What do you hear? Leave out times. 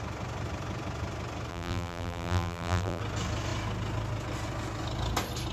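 Farm tractor engine running steadily at idle, a constant low hum.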